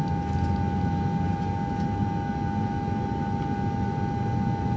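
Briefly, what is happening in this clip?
Steady cabin noise of a jet airliner in flight: a low rushing rumble with a steady hum on top.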